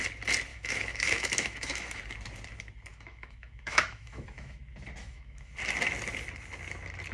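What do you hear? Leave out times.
Plastic packaging rustling and crinkling in the hands.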